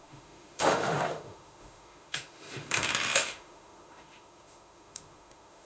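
Plastic K'nex pieces handled on a wooden tabletop: a short clatter about half a second in, a sharp click, then a second clatter, followed by a few faint clicks as a rod and connector are fitted.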